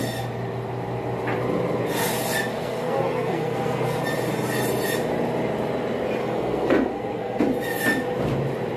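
Butcher shop noise: a steady mechanical hum with a high whine running under it, broken by a few sharp knocks and short hissing scrapes.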